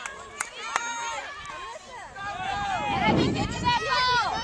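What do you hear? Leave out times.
Sideline spectators shouting and calling to the players over one another, many high voices overlapping.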